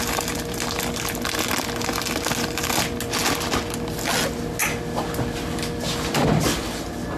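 Plastic bread bag crinkling and rustling as it is handled, in short scattered bursts, with one dull thump about six and a half seconds in.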